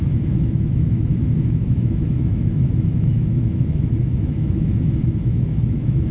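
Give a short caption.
Jet airliner cabin noise during descent: a steady low rumble of engines and airflow heard inside the cabin at a window seat.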